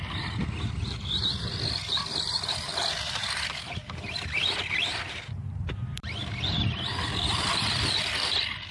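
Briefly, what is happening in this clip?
Wind rumbling on the microphone.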